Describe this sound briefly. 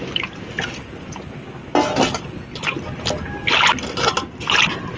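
Peeled prawns being washed by hand in water in a steel bowl.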